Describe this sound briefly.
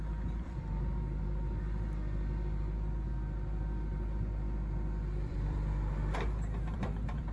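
JCB 3DX backhoe loader's diesel engine running steadily under hydraulic load while the backhoe digs and swings.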